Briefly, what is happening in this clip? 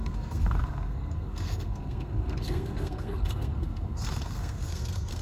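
Car driving slowly, a steady low rumble of engine and road heard from inside the cabin.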